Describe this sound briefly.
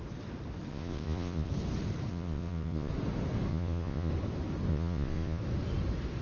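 Ocean waves breaking and washing against a rocky shoreline, with wind rumbling on the microphone.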